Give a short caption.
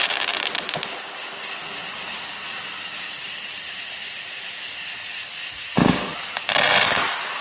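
Aerial fireworks going off.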